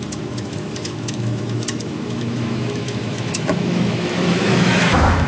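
Light metallic clicks as the oil drain plug is turned out of the sump by hand, then engine oil starts pouring into a plastic drain container about three and a half seconds in, a splashing hiss that swells toward the end.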